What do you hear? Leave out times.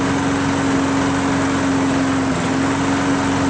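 Briggs & Stratton Quantum single-cylinder engine on a Craftsman self-propelled lawn mower running steadily at a constant speed. It is running well after a carburetor cleaning.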